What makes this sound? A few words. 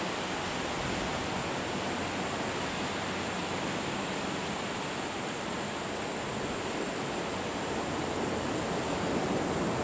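surf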